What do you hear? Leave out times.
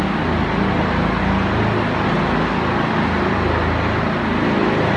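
Air ambulance helicopter coming in to land on a rooftop helipad: a steady drone of rotor and engines with a low hum, heard through window glass.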